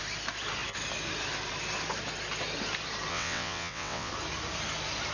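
Electric 1/10-scale 4WD RC buggies racing on a dirt track. Their electric motors and gearing give a dense, high whine that rises and falls as the cars accelerate and brake, mixed with the hiss of tyres on loose dirt.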